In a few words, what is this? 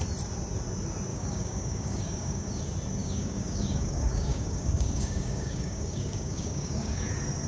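insect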